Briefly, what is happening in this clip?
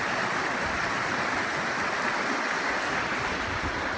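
Small creek running steadily over rocks, a constant rushing water sound.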